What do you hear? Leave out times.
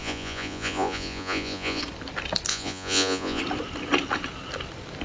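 Close-miked wet chewing of dumplings soaked in chili oil, with many quick mouth clicks and smacks.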